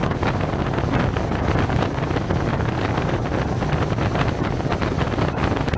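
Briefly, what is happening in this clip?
Steady wind rush on a helmet-mounted camera's microphone while riding, over the low, even drone of a SYM Maxsym TL 508 maxi-scooter cruising on easy throttle, with its engine still in break-in.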